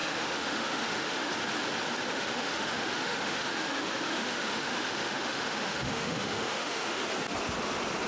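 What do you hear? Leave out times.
Rushing water of a rocky stream and small waterfall cascading over stone, a steady rush.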